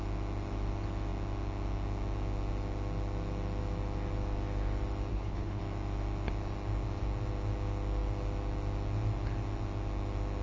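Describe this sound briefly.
Steady electrical mains hum with a light static hiss.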